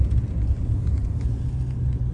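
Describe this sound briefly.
Steady low rumble of a car's engine and tyres, heard from inside the cabin as it drives along.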